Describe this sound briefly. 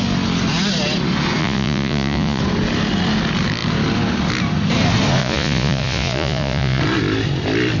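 Off-road dirt bike engines running and revving, the pitch wavering up and down, with voices mixed in.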